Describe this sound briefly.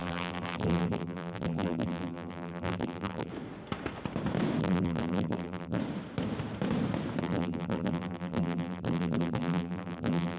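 Fireworks display: aerial shells bursting overhead, many sharp bangs in quick succession with no let-up.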